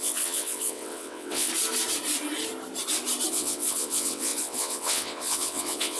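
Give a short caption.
Hand sanding of stained wood.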